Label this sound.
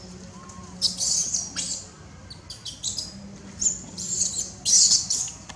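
monkey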